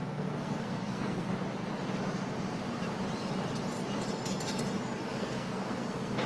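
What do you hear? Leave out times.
Diesel engines of tracked excavators running steadily.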